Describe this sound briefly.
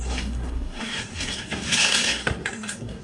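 Metal-on-metal clicking, ratcheting and knocking from tools and parts as a bicycle crankset is worked loose and taken off.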